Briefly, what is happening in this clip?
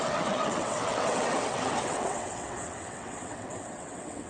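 A High Speed Train (InterCity 125) passing at speed, close by.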